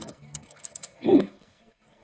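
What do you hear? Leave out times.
Computer keyboard typing and clicking over a low steady hum.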